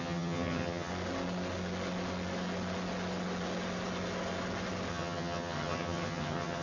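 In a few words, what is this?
aircraft engine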